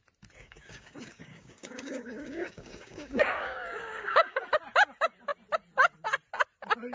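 Small dog barking in rapid, high yaps, about three a second, from about halfway through. Before that come rustling noise and one loud cry.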